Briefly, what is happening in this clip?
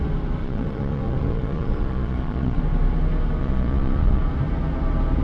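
Mercedes-Benz O405 city bus with an OM447h diesel and ZF 5HP500 automatic gearbox, heard from inside at the rear over the engine.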